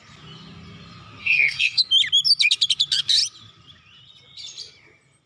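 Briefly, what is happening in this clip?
Oriental magpie-robin singing.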